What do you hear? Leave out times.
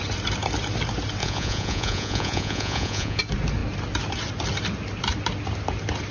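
Dry seasoning powder and salt being stirred and scraped around a stainless steel bowl.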